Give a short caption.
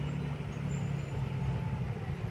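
Komatsu D20P crawler dozer's diesel engine running with clicking and clanking while it pushes soil.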